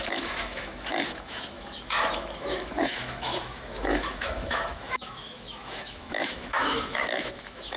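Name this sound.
pig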